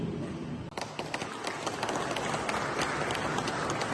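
Audience applauding, the clapping starting about a second in.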